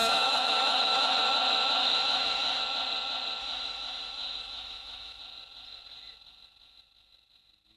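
A Quran reciter's chanted voice breaks off at the end of a phrase and its last held note rings on through the sound system's long echo. It fades away steadily over about six or seven seconds.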